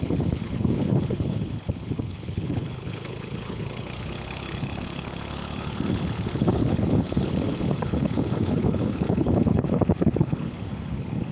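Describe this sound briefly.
Motorcycle engine running as it rides along a road, with a steady rumble of riding noise.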